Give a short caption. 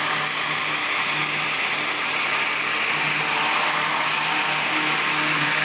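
High-pressure water jet at about 15,000 psi from a hand-held dump gun with a rotating nozzle, blasting a heat exchanger tube bundle.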